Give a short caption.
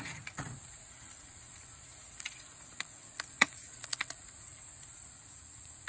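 Metal tongs moving smoked pig tails on a smoker grate.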